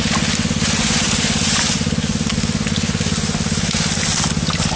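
A small engine running steadily at an even, fast pulse, with intermittent splashing of water.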